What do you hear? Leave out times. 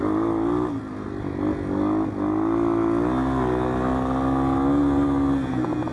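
1987 Yamaha TW200's air-cooled single-cylinder four-stroke engine running while the bike is ridden, its pitch rising and falling a little with the throttle.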